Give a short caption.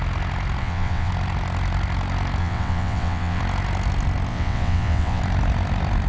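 Grey Ferguson tractor's engine running steadily as it pulls a plough.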